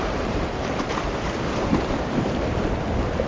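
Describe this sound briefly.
Rushing, splashing water from a motor yacht's hull and wake cutting through choppy inlet waves, with wind noise on the microphone; the sound swells and eases as the waves break.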